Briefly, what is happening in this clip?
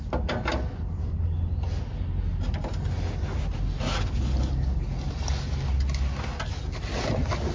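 Scattered clicks, scrapes and rubs of a steel hex wrench being fitted and repositioned on a stubborn, tight transmission drain plug, over a low steady rumble.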